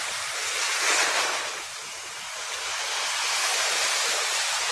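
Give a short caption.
Small waves washing in at the shoreline.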